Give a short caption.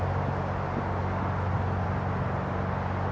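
A narrowboat's diesel engine running steadily as the boat cruises, a constant low hum, over a steady rush of traffic noise.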